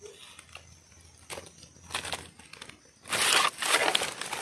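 Dry leaf litter and twigs rustling and crunching under handling and movement on a forest floor: a few faint crackles at first, then dense, loud crinkling from about three seconds in.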